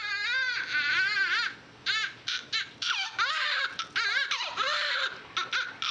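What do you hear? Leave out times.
Newborn baby, about two and a half minutes old, crying in repeated wavering wails with short breaks between them.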